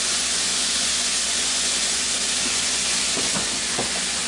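Chopped onion and garlic sizzling steadily in olive oil in a cast iron skillet, with a few faint ticks near the end.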